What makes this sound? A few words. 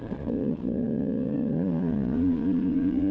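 dirt bike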